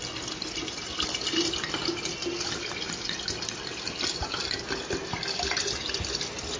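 Water poured in a steady stream from a bottle into a glass jar of orange slices: continuous splashing with small drips and clicks. A faint tone sits a little higher as the jar fills.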